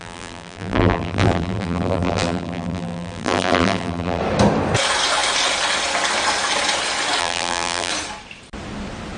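Kitchen tap water running into a stainless steel pot for about three and a half seconds, stopping shortly before the end. Before it come a few sharp knocks and clatters of kitchenware, the loudest sounds here.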